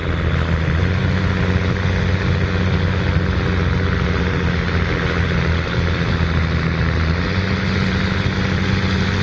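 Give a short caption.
New Holland 8970 tractor's six-cylinder turbo diesel engine running at a steady speed.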